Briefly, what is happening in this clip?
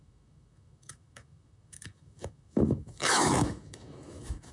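Calico torn by hand: a few faint clicks.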